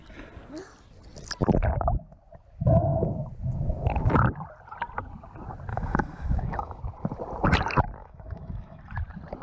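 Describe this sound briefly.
Lake water sloshing and gurgling against a GoPro camera as a snorkeler swims, the camera passing between underwater and the surface. The noise comes in irregular surges with short quieter gaps.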